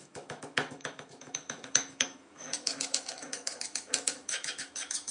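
Stone pestle pounding a herb and shrimp-paste curry paste in a granite mortar, a run of irregular knocks. After a brief pause about halfway, a metal spoon scrapes and clicks against the stone bowl as the paste is scooped out.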